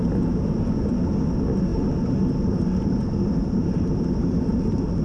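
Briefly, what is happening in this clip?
Steady low rumble of wind and road noise on a bicycle-mounted camera's microphone while riding a road bike uphill in a race pack, with a few faint ticks.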